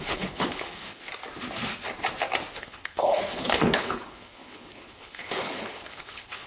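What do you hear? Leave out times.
Ratchet wrench clicking in rapid runs as an 8mm valve-cover bolt is worked loose on an ATV engine, with metal clanks of the tool against the engine parts.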